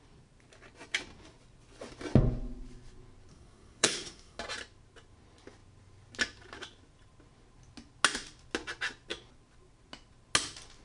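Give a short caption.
Hand-squeezed punch-and-die nibbler punching through 22-gauge steel sheet.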